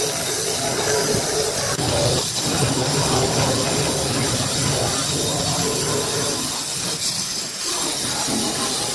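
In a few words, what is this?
stone cutter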